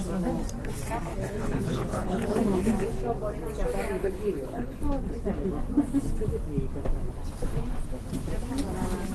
Soundscapes > Indoors
Audience taking seats before a theatre performance
Audience talking while taking their seats before a theatre performance. Indoors small venue. This a Greek audience but what they saying is hardly understandable. Its very difficult (and highly improble) to understand what they are saying even if you are a native speaker of Greek. So, this is very useful for use as a small crowd of any language. Recorded with a Tascam DR-05X portable mini recorder.
Audience, crowd, people, small-crowd, talking, voices